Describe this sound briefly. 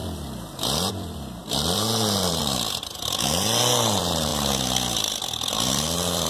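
Small car engine revved hard again and again.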